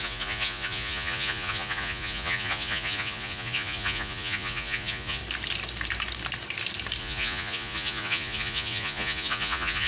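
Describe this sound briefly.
Battered chicken pieces deep-frying in hot oil in a kadhai: a steady, dense sizzle and crackle of bubbling oil.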